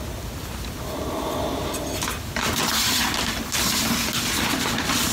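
Rustling and scraping of a metal scoop digging out more powdered glaze material, starting about two and a half seconds in after a quiet stretch.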